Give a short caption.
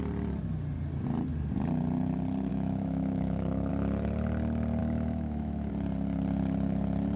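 ATV engines running at riding speed, the nearest one's pitch rising and falling with the throttle.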